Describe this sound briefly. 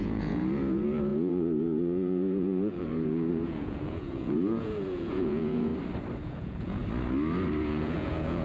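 MX2-class motocross bike engine heard up close from the bike, revving hard and dropping again and again as the rider accelerates out of turns, shifts and rolls off around a dirt track.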